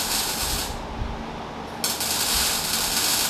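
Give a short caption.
MIG welder laying short beads on a bent metal pipe.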